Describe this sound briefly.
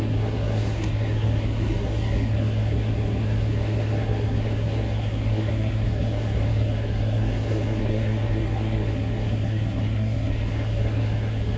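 A car engine idling steadily: a constant low hum that does not change.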